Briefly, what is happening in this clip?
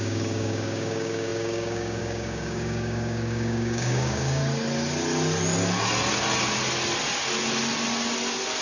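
Turbocharged LS V8 in a GMC Sierra pickup running at full throttle under load on a chassis dyno, its note climbing in steps.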